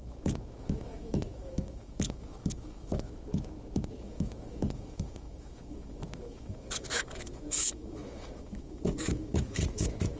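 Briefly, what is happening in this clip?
Small plastic LEGO figures tapped along a studded LEGO baseplate.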